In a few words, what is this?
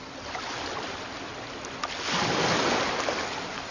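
ocean waves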